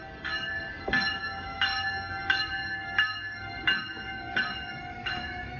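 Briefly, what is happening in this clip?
Trains at a station.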